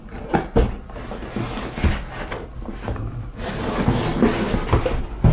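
A cardboard drone box handled on a table: knocks as it is tipped and set down, then cardboard rubbing and scraping with several more knocks as the lid is slid off.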